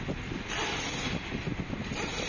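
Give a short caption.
Pneumatic impact wrench run in short bursts, each with a hiss of air, loosening the gearbox-to-engine (bell-housing) bolts. There is some metal clinking as the socket is fitted.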